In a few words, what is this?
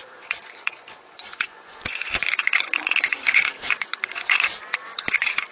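angle grinder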